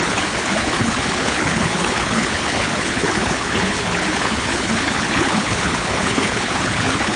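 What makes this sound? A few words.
stream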